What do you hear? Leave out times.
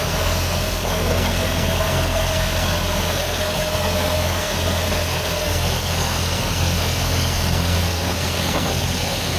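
Lathe running steadily, with a constant motor hum and whine, while sandpaper hisses against the spinning wooden cue shaft.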